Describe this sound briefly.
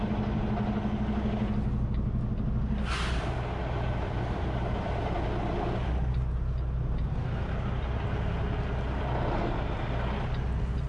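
Semi-truck diesel engine running steadily at low speed, heard from inside the cab while the truck manoeuvres.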